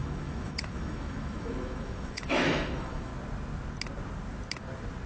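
Computer mouse clicking several times, sharp single clicks a second or so apart, over a steady low room hum. A short rushing noise, sweeping from high to low, about two and a half seconds in is the loudest sound.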